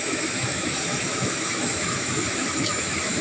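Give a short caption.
Steady outdoor ambience: a constant hiss with several high, unbroken tones held throughout.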